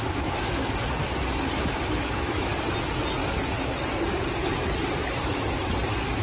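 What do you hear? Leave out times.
CSX double-stack container train rolling past on the embankment, a steady rumble of the cars on the rails, mixed with the rush of a shallow creek running over rocks.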